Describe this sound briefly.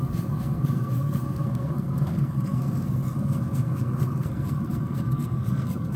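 Pellet grill's fan running: a steady low hum and rumble with a fainter higher whine, unchanging throughout.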